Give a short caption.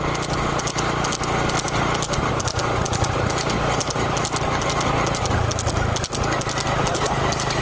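Racing horse's hooves beating fast and steadily on a paved road as it trots pulling a two-wheeled rekla cart.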